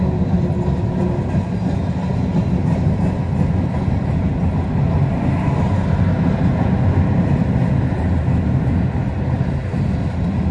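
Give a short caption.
Kansas City Southern de México freight train's open-top cars rolling past, a steady low rumble of wheels on rail.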